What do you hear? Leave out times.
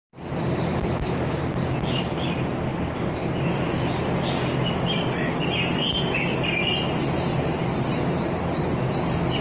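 Several songbirds singing and calling at dawn over a steady low hum of distant city noise.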